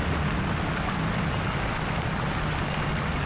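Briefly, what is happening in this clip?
Busy city street ambience: a steady hiss of traffic noise.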